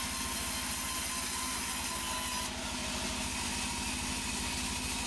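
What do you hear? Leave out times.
A band sawmill runs steadily with a constant low machine drone while its blade rips sengon planks lengthwise.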